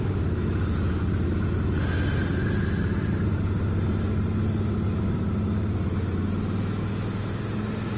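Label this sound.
ATV engine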